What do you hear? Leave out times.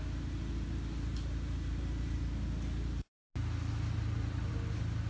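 Tenth-generation Honda Civic sedan's engine idling steadily with a low, even hum.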